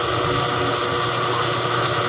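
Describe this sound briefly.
A steady electrical hum made of many constant tones.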